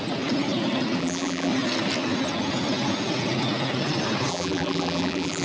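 A motor running steadily, an even engine-like drone.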